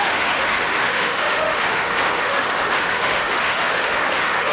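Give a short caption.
A roomful of people clapping, a dense, steady applause.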